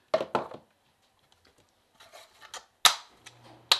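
Hard plastic knocks and small clicks as a 3D-printed rugged box is handled, then two sharp snaps about a second apart as its clip latches are flipped open. A faint low hum comes in just before the second snap.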